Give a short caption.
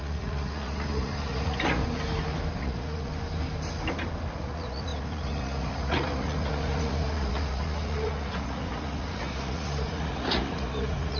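Heavy diesel machinery running steadily, with a low rumble and a steady, slightly wavering whine. About four sharp knocks or clanks come at intervals.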